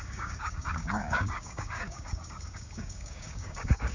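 A dog panting rapidly close to the microphone, in short, evenly repeated breaths.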